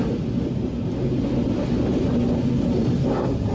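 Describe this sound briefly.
Low, steady rumble of an idling car, heard from inside the cabin.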